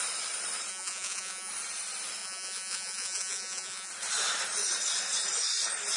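Dental suction wand held in the patient's mouth, drawing air and saliva with a steady hiss over a faint motor hum, surging louder and unevenly over the last couple of seconds.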